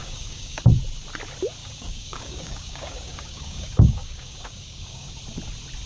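Kayak being paddled: two sudden thumps about three seconds apart as the paddle knocks the plastic hull, with a few faint drips and ticks between, over a steady high-pitched hiss.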